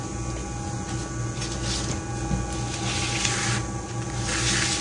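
Steady electrical hum with three soft sliding, rustling sounds, each under a second, as the iPad mini 2 and its loose glass are moved by hand across the paper-covered bench.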